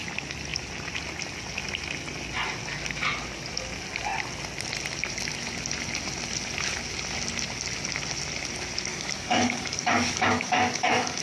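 Battered banana fritters deep-frying in hot oil in a ceramic bowl, a steady sizzle with fine crackling. Near the end, five loud, short, pitched sounds come in quick succession.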